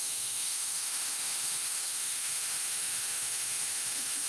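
Chopped tomatoes sizzling in a very hot kadhai of ghee and cumin seeds just after they are tipped in, a loud, steady hiss of frying.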